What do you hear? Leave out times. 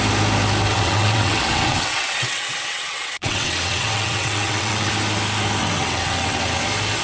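Corded jigsaw cutting a curve in a piece of plywood.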